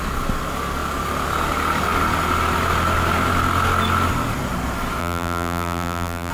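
Motorcycle engine running at low road speed, heard from the bike itself. The sound swells as another motorcycle passes close in the opposite direction about three and a half seconds in, then eases.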